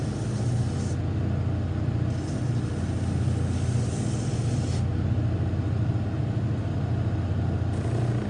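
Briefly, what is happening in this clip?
Shoe finishing machine running with a steady motor hum while its sanding wheel grinds the edges of a new Vibram boot sole; the hissing sanding noise stops briefly several times as the boot is lifted off and set back.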